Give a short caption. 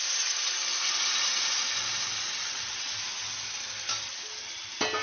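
Water poured into a hot iron kadhai of ghee-fried rice and sugar sizzles sharply as it hits the hot ghee.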